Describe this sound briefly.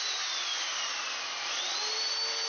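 Corded electric drill driving 2-inch Torx screws into mahogany: the motor whines without a break, its pitch sagging under load and climbing back about a dozen times.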